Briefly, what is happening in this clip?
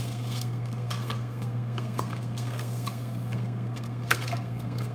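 Cardboard box and plastic blister packaging being handled and opened by hand: scattered sharp clicks and light rustling, over a steady low hum.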